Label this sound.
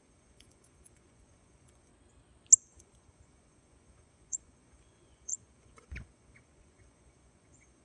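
songbird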